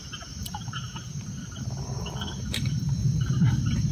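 Night insect chorus of crickets, a steady high-pitched trilling, with one sharp click a little under three seconds in.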